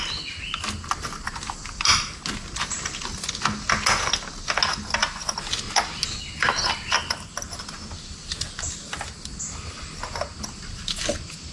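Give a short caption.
Hands refitting parts in a car engine bay: irregular clicks, taps and light knocks of plastic connectors, hose and clips.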